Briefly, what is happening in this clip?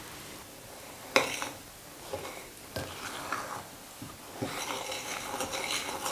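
Metal spoon stirring buttered gingerbread and biscuit crumbs in a glass bowl: faint gritty scraping and rustling.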